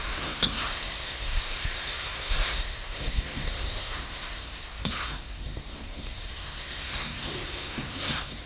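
Rice vermicelli and water mimosa sizzling in a hot steel wok as a metal spatula stirs and turns them. Sharp clicks of the spatula against the wok come about half a second in, midway and near the end.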